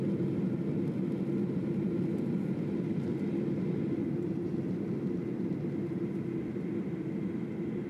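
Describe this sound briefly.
Steady cabin noise of a jet airliner in descent, heard from a window seat over the wing. Engine and airflow noise sit mostly low, with a faint steady whine above it, unchanging throughout.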